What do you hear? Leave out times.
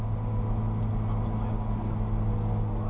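Cab-interior sound of a Claas Jaguar 870 self-propelled forage harvester at work, its engine and chopping drivetrain running at steady working speed with a deep, even hum.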